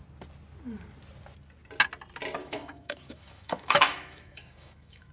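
Light clinks and clatter of chopsticks on a plate and white lunch boxes as food is packed into the boxes, with louder clusters of clatter about one and a half seconds in and again around three and a half seconds in.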